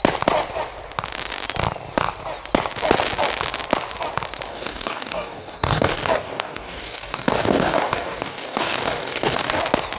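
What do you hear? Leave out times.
Consumer (Class C) aerial fireworks going off: a rapid string of launch thumps, bursts and crackling.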